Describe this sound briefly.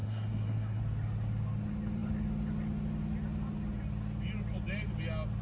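The big-block 454 V8 of a 1970 Chevelle SS 454 running under way, heard from inside the cabin: a steady low engine note whose pitch steps up and down a few times as the throttle and speed change.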